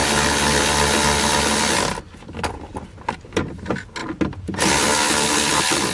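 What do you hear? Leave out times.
Milwaukee cordless power tool driving the harness bar's lower mounting bolt. It gives a few short blips.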